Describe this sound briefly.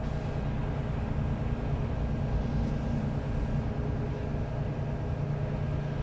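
Inside a moving city bus.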